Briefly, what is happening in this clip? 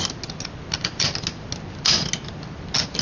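American Lock 1105 padlock being handled and its shackle pushed home.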